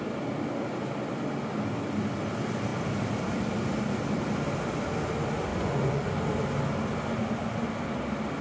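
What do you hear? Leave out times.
Several yellow axial air-mover fans running together, a steady loud rush of moving air with a low hum, circulating hot air during a bed bug heat treatment.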